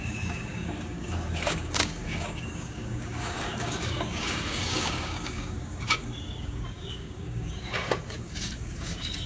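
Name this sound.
handling noise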